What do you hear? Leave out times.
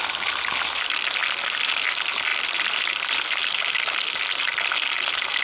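A whole fish frying in a pan: a steady sizzle full of fine crackles.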